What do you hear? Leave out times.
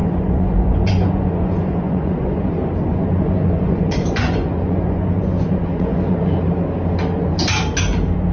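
Clothes hangers clicking and knocking against a metal clothes rack rail as garments are handled and moved along it: a handful of sharp clicks.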